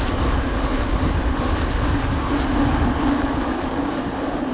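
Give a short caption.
Bicycle riding over paving: wind buffeting the handlebar-mounted microphone, with a steady hum from the tyres rolling on the pavement.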